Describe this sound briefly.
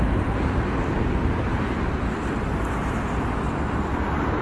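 Busy urban road traffic: engines and tyres of passing cars, buses and trucks.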